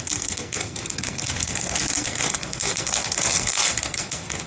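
Plastic clicks and rattles of a Penrose cube's layers being twisted by hand, in quick irregular taps with a louder cluster nearly four seconds in.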